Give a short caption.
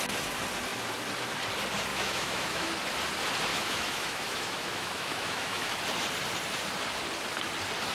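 Sea surf.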